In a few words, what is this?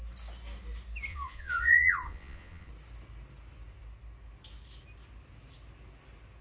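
oriole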